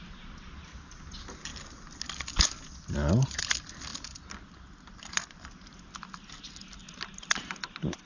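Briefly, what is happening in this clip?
Irregular clicks, knocks and rustles of hands working long-nose pliers to unhook a small bass, with fishing gear bumping on the plastic kayak hull.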